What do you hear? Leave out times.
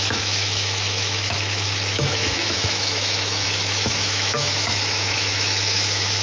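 Marinated chicken drumsticks sizzling as they fry in hot oil, with scattered sharp ticks and spatters over a steady low hum.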